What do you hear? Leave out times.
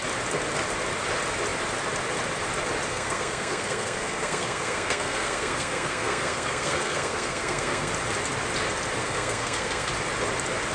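Heavy rain pouring steadily, a dense even hiss.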